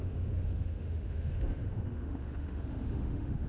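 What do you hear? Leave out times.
Yamaha Ténéré 700's parallel-twin engine running under way, its pitch rising and falling as the throttle is worked, with wind buffeting the microphone.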